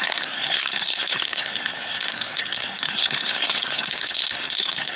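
A foil trading-card packet crinkling and crackling in the hands as it is pulled open, in irregular bursts of rustling.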